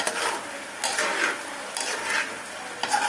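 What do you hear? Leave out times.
Mutton karahi sizzling in butter and ghee in a steel karahi over a high flame, while a metal spoon stirs and scrapes the meat and masala around the pan in repeated irregular strokes: the bhunai stage, frying the curry down.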